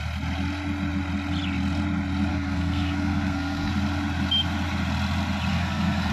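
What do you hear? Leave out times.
Sonalika DI-50 RX tractor's diesel engine running steadily under load while it tills a muddy field, growing louder as it passes close and fading as it moves away.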